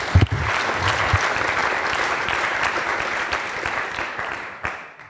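Audience applauding in a lecture hall, a dense patter of clapping that dies away near the end.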